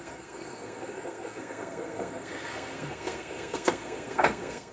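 Saucepan of chicken stewing in tomato sauce bubbling at the boil, a dense steady crackle that builds partway through. A few light knocks near the end.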